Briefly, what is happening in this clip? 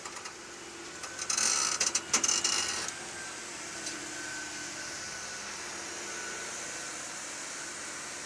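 Case IH Quadtrac 600 tracked tractor's diesel engine running steadily under load as it drags a steel scraper box through loose soil.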